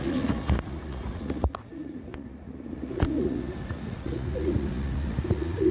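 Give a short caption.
Lahore fancy pigeons cooing: repeated low coos, overlapping one another, with a few sharp clicks among them.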